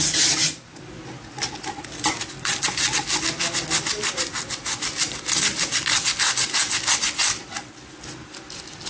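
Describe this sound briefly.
Rusty steel parts of an old adjustable spanner being sanded by hand with abrasive paper: fast back-and-forth rubbing strokes.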